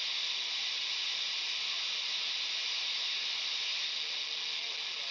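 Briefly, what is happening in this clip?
Quansheng UV-K5 handheld radio's speaker hissing with steady receiver static while tuned around the CB / 10-metre band, no station coming through clearly: a sign of the handheld's weak receive sensitivity on these bands.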